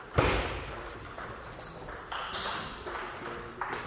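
Table tennis ball ticking and pinging on bat and table in a large hall, with a loud thump about half a second in and more light knocks after it.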